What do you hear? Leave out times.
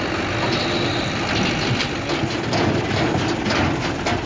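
Diesel engines of a JCB 3DX backhoe loader and a Mahindra tractor running.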